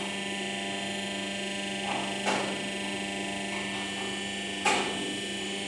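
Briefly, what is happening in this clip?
Steady electrical hum from an areca-leaf spoon press machine, with light clicks and knocks scattered irregularly through it as the pressed spoons are handled.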